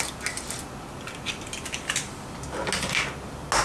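An egg cracked open by hand over a foil-lined tray: faint crackling and small clicks of shell, with a sharper click near the end.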